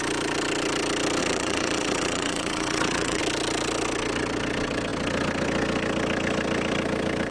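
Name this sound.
diesel engine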